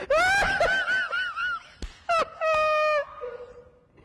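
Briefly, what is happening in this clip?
A man laughing uncontrollably in high-pitched, repeated bursts, gasping for breath between them.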